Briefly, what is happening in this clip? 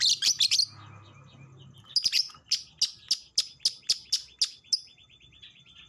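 Lovebird ngekek: long runs of loud, sharp, rapid high-pitched chirps, coming in repeated bursts with a fast trilling chatter between them.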